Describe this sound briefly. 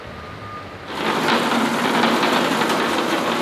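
Thin plastic bag and sheeting crinkling and rustling loudly as they are pulled and handled, a dense run of sharp crackles.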